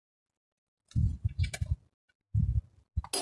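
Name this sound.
bike handlebars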